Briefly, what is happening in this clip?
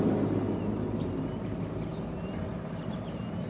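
A vehicle passes close.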